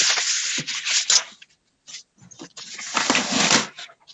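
Rustling and scraping close to a computer microphone, in two bursts of about a second each with a few light clicks between them.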